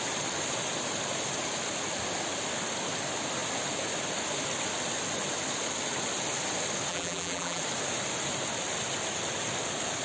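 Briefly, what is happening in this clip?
Shallow mountain stream running over rocks and stones, a steady rush of water.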